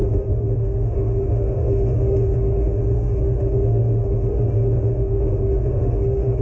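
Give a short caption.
Riding noise from a bicycle rolling along asphalt: wind buffeting the handlebar-mounted camera's microphone and tyre rumble, a steady low rumble with a constant hum.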